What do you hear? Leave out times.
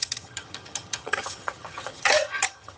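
A stiff brush scrubbing dried crud off the lathe's metal.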